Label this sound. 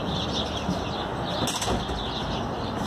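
birds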